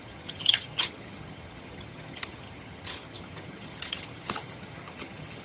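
Slime being squished and worked between the fingers for ASMR, giving faint, irregular sticky clicks and crackles.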